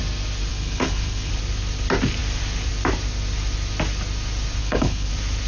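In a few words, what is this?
clicks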